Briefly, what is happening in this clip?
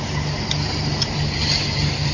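Steady low engine rumble from ships in the harbour, with a few faint high ticks over it.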